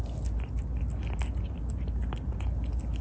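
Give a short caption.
Domestic cat licking and chewing wet cat food from a can: a quick, irregular run of small wet clicks and smacks over a low steady hum.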